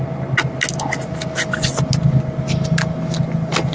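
Trading cards being handled on a table: a scattering of small, irregular clicks and taps, over a faint steady hum.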